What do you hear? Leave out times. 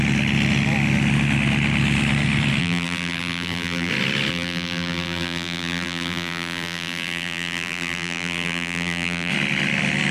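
Valach VM120B2 twin-cylinder four-stroke model aircraft engine driving a Fiala 30×12 propeller on a 40% scale Fokker Eindecker, running steadily in flight.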